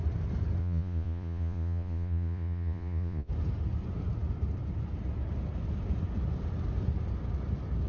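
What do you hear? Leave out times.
Road traffic noise: a loud, steady low rumble of cars on a highway.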